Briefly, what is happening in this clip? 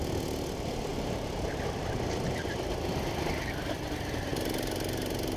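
Racing kart engine heard from on board at speed.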